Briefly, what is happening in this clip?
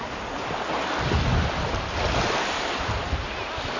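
Small waves washing up onto a sandy shore, with wind gusting on the microphone in low rumbles.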